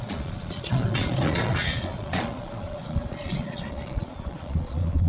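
Galvanized steel gravity dog feeder clattering as its feeding tray and lid are handled, with a few sharp metallic rattles between about a half and two seconds in, then softer knocks near the end.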